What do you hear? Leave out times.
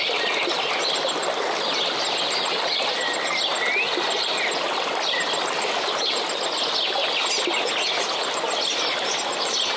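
Thick minced-meat mixture sizzling in a pot as it cooks, a steady hiss with frequent small crackles.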